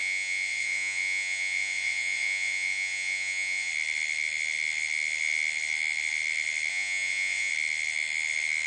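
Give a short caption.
Night chorus of calling insects and frogs around a waterhole: a dense, steady, high-pitched trilling that holds one main pitch with fainter higher tones above it, unbroken throughout.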